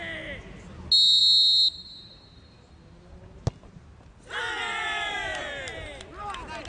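A referee's whistle blows one short steady blast, the loudest sound here. About two seconds later comes a single sharp thud as a penalty kick strikes the football, and then several voices shout and cheer in reaction.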